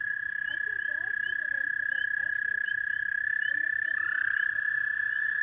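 Toad calling with its throat sac puffed out: one long, steady, high-pitched trill. A second trill glides up in pitch to join it about four and a half seconds in.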